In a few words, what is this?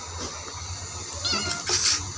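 cat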